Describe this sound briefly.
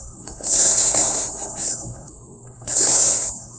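Plastic rice bag crinkling as it is handled and folded, in several separate bursts.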